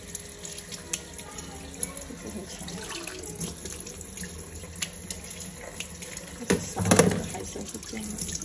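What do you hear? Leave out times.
Tap water running in a thin stream onto wet hands and into a plastic bowl of water as soaked, rehydrated sea cucumbers are rinsed and handled, with small splashes throughout.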